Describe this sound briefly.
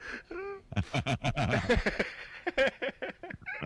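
Men laughing hard in uneven bursts.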